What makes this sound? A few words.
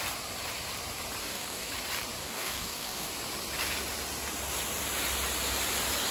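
spillway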